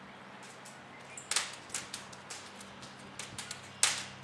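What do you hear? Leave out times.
Irregular sharp knocks and clicks.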